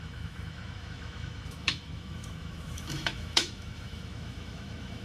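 Steady low background rumble with three sharp clicks, one about two seconds in and two close together about a second later, the last the loudest.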